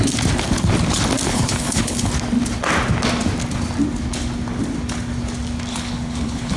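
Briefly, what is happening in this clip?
Horse's hooves striking soft sand arena footing at the trot, a steady run of dull footfalls with a few louder thuds. A steady low hum runs underneath.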